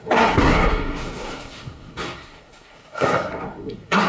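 Apartment front door opening with a sharp clack about a quarter-second in, followed by rustling and movement, then the door shutting with a thud near the end.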